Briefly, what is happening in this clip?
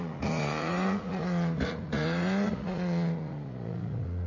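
BMW E36 coupe's engine revving hard over and over as the car is drifted.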